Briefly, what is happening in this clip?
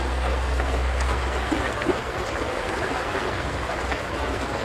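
Shallow freestone river running over rocks in a riffle.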